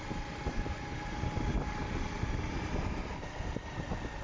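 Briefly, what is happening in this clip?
Small motorbike engine running while climbing a hill road, its pitch rising and falling with the throttle, over a steady rumble of wind on the microphone.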